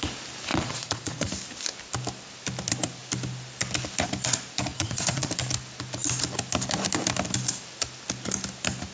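Computer keyboard typing, faint: quick, irregular key clicks coming in runs of several keystrokes.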